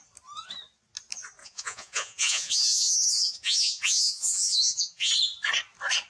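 Newborn macaque screaming in distress as its mother holds it down: a run of short, shrill, high-pitched squeals, faint at first and loud and almost continuous from about two and a half seconds in.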